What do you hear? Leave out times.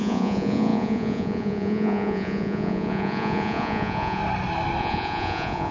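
Several small four-cylinder race cars' engines running at high revs together, their pitch rising and dipping slightly as they shift gear.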